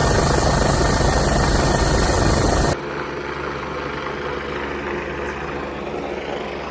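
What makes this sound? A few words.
excavator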